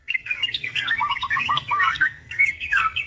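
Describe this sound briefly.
Yellow-vented bulbuls singing a loud, bubbly chatter of quick warbled phrases, one after another with a few brief pauses, several birds overlapping.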